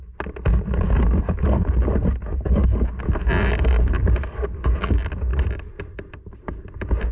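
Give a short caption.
Motorcycle running with low engine rumble and wind noise on the microphone.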